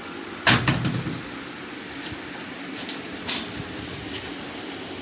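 Washing machine motor parts being handled: one heavy knock with a short clatter about half a second in, then a few lighter clicks and a sharp clink about three and a half seconds in, over steady background noise.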